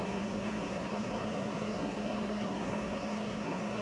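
Room tone: a steady low hum over a faint hiss, with no distinct events.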